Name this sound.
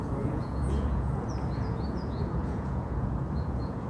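cat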